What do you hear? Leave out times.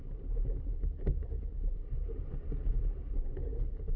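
Wind rumbling on the microphone of a GoPro camera aboard a boat, a low, uneven noise that swells and falls, with choppy harbour water lapping against the hull.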